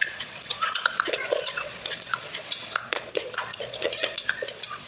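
Broken pieces of clay pot clinking and knocking against each other and a glass bowl of wet clay paste. It comes as a quick, irregular run of small sharp clicks.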